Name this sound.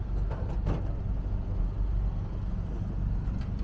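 coin slot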